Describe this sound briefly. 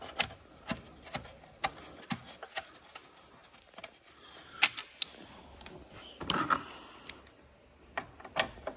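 Hand socket ratchet clicking in short, irregular runs as nuts on a car battery's fittings are tightened, with scattered knocks of tools against the battery and engine bay.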